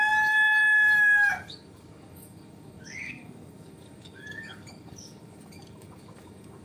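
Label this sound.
rooster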